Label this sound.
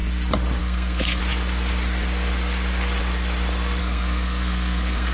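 mains hum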